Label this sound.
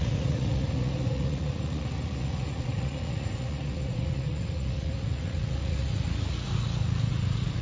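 road traffic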